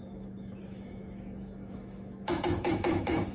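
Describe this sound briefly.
Kitchen serving utensils knocking against plates.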